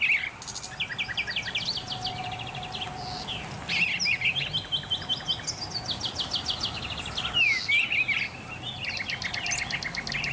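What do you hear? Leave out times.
Caged songbirds singing loudly in rapid trills and chattering runs of fast repeated notes, several songs overlapping.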